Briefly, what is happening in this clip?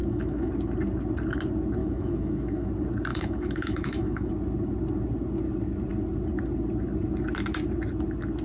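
A cat crunching dry kibble from a bowl.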